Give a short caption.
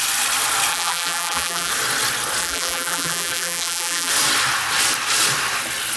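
Kitchen tap running in a steady stream into a stainless steel sink, splashing over bunashimeji mushrooms in a plastic colander as they are rinsed, with a couple of brief knocks.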